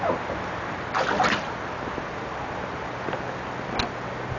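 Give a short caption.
Water sloshing and splashing beside an inflatable boat.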